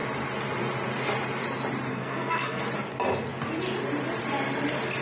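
Metal spatula scraping cooked bottle-gourd mash out of a non-stick pan onto a steel plate, with a few light clinks and one sharp knock about three seconds in.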